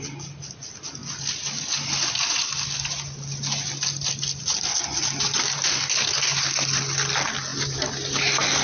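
Footsteps crunching and rustling through dry fallen leaves as a person and a small dog walk across the forest floor, many small crackles in an uneven rhythm, growing louder near the end.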